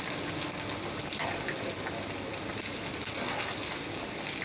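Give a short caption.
Sabudana vadas deep-frying in hot oil in a kadai: a steady sizzle and crackle.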